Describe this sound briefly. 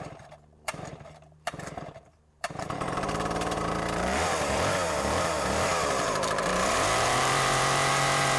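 Vintage Solo 645 hobby chainsaw's 67 cc two-stroke engine pull-started.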